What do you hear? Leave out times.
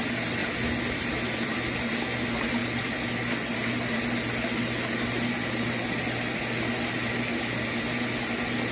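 Water splashing and churning steadily in a tilapia tank, stirred by the circulation and aeration, with a steady low hum running under it.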